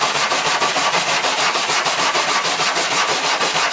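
Small stainless steel wire brush scrubbing bare aluminum sheet in rapid, even back-and-forth strokes. It is cleaning oxidation and contaminants off the spot to be welded.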